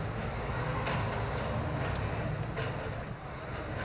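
Scania lorry's diesel engine running as the truck drives slowly along a street, heard inside the cab as a steady low rumble that swells slightly about a second in. A few faint clicks from the cab sound over it.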